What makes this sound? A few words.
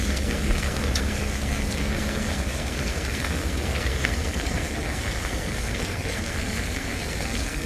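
ambient noise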